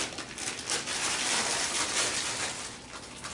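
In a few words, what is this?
paper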